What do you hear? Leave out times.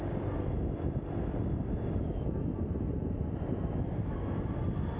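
Riding on a Suzuki Burgman 650 scooter: the low, steady running of its parallel-twin engine mixed with wind buffeting the microphone.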